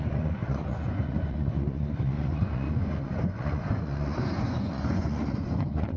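Wind buffeting the microphone on a moving motorcycle, over a steady rumble of engine and road noise; a few short clicks near the end.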